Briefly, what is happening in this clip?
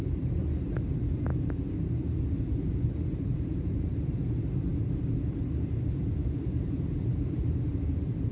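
Steady low rumble of cabin noise inside a Boeing 737 MAX 9 in flight on its descent, the sound of its engines and the air rushing past the fuselage.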